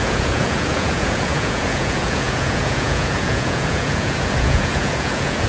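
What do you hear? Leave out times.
Muddy floodwater rushing along a garden path: a steady, even rush of water.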